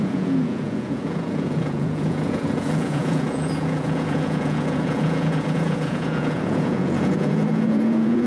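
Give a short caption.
Volvo B10BLE bus's six-cylinder diesel engine, heard from inside the passenger saloon while under way.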